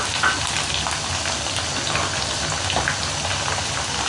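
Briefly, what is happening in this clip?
Freshly added chopped tomatoes, sliced onions and green chillies sizzling in hot oil in a nonstick wok.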